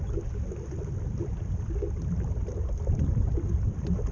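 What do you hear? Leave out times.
Water rushing and slapping irregularly against the hull of a 12-foot flat iron skiff running downwind through small waves, with wind buffeting the microphone.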